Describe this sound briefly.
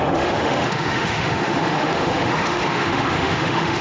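5-inch gauge Bagnall-style live steam locomotive running, with steam blowing past the cylinders and up the chimney as a steady rushing noise. This is blow-by, which the owner suspects comes from a scored port face and worn D-valve letting steam bypass straight into the exhaust port.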